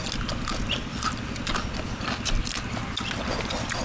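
A series of irregular, sharp clicks and taps.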